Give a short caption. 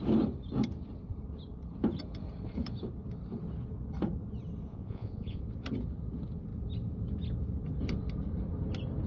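Scattered clicks and knocks of fuel pump parts being handled and pushed together on the pump assembly.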